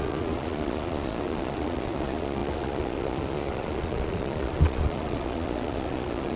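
Steady rush of a fast-flowing river with rapids, heard from midstream, with a couple of low thumps about four and a half seconds in.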